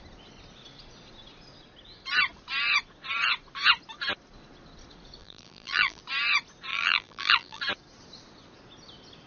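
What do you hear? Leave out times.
A bird calling.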